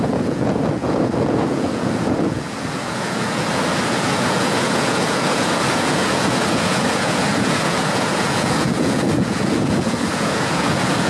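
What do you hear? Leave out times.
Rough sea: heavy surf breaking and rushing against rocks, a continuous noisy roar.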